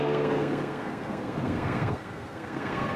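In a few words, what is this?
siren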